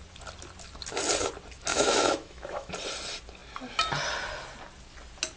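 Cold naengmyeon noodles being slurped and chewed, with a couple of short, louder slurps about a half and one and a half seconds in.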